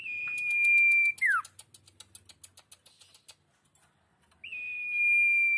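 Caged sirtu songbird whistling: two long, steady, high notes, each ending in a quick downward slur, with a rapid run of dry ticks between them.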